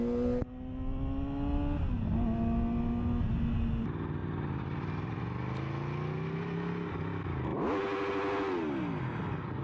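Sport motorcycle engine, recorded up close from the rider's position, pulling through the gears: its pitch climbs, drops at each gear change and climbs again. About eight seconds in it revs up sharply and falls away, with a brief rush of noise.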